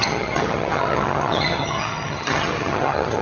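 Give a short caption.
Badminton rackets striking shuttlecocks in repeated sharp pops, from this court and neighbouring ones, with court shoes squeaking on the floor and a murmur of voices, echoing in a large sports hall.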